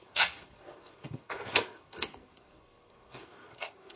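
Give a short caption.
Scattered clicks and knocks of handling while the wood lathe is stopped.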